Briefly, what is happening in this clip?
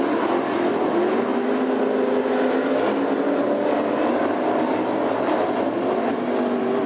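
Several BriSCA F1 stock cars' V8 engines racing together, their pitches rising and falling as the cars accelerate and back off.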